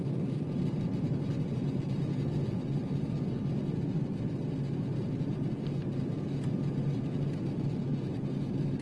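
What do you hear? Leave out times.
Airliner cabin noise on the approach to landing: the steady rumble of the engines and rushing air heard from inside the cabin.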